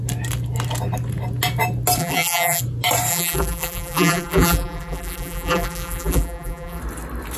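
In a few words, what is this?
knife chopping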